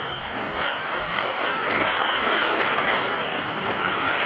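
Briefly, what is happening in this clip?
Wind rushing over a mountain-bike action camera's microphone, mixed with the tyres rolling on a paved and gravel path.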